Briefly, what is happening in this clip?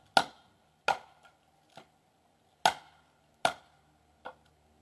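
Kindling being chopped on a chopping block.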